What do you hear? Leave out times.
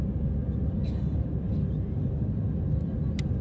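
Steady low rumble of an airliner's jet engines and rushing air, heard inside the passenger cabin during the climb after takeoff.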